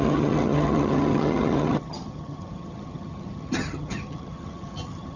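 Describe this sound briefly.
Bombardier Intercity 2 double-deck train rolling along a station platform: steady rumble of the wheels with a steady electric whine.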